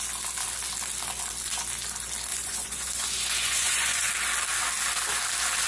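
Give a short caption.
Corn tortillas soaked in birria consommé sizzling and frying in a hot skillet, a steady hiss of fat and broth.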